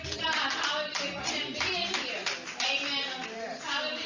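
Congregation hand-clapping in a steady rhythm, about three claps a second, under a woman's voice on a microphone, with a low thump right at the start.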